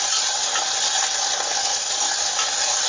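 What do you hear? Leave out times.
Chopped fenugreek (methi) leaves, mint and coriander sizzling steadily in ghee in a stainless-steel pressure cooker, while a metal spatula stirs them with a few light scrapes and taps against the pan.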